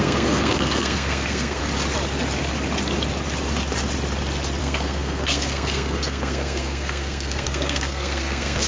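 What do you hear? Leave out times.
Steady low rumble of street traffic mixed with wind on the microphone, with faint voices now and then.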